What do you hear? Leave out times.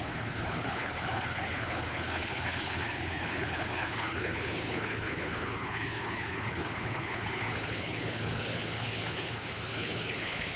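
Mahindra 265 DI tractor's three-cylinder diesel engine running steadily under load while it drives a wheat thresher, mixed with the thresher's dense noise as straw is fed through.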